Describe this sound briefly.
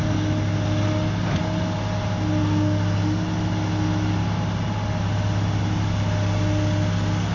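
Caterpillar M318C wheeled excavator's diesel engine running steadily while the machine works its boom and bucket.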